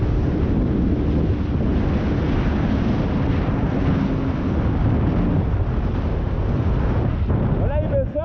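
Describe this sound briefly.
Honda 160 motorcycle's single-cylinder engine running flat out in fifth gear at about 142 km/h, up against the rev limiter, under heavy wind noise on the camera microphone.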